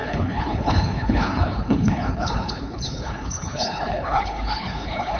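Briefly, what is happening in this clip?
Basketball game sounds in a large gym.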